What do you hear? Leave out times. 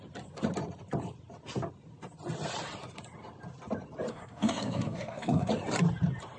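Masking tape being peeled off a plywood panel, a crackly ripping that comes in irregular spurts.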